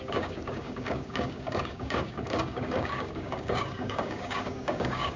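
A spoon scraping and knocking against the sides and bottom of a metal pot while a sauce is stirred: a fast, irregular run of clicks and scrapes, several a second.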